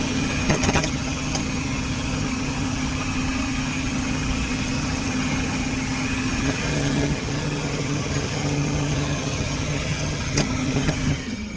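WYZE robot vacuum running, heard from a camera mounted on its body: a steady motor hum with brush and wheel noise and a few light knocks. A second, lower hum joins about halfway through, and near the end the hum drops in pitch and fades as the motor slows.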